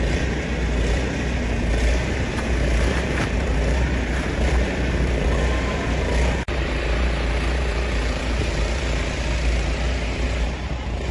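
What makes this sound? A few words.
traffic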